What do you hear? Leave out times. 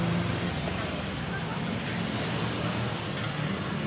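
Steady road traffic noise from the street.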